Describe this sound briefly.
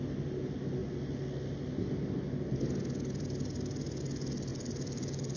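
Grasshopper stridulating.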